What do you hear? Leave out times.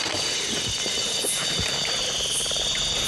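Steady woodland insect chirping.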